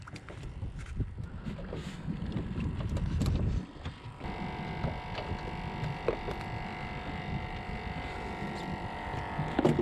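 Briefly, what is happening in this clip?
Wind buffeting the microphone on a small fishing boat, with a steady rumble that swells and eases.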